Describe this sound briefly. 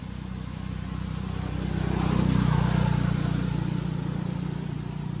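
A motor vehicle passing by.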